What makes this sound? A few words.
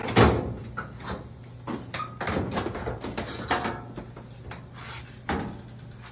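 clothes dryer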